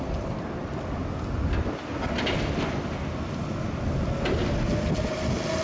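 Street traffic with trams coming along the tracks: a steady low rumble with wind on the microphone and a few light clicks. A faint whine rises slowly in pitch in the second half.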